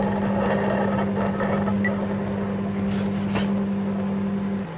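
Microwave oven running with a steady low hum while a water-soaked earthenware plate inside vibrates as the absorbed water boils out of it. The hum cuts off about four and a half seconds in.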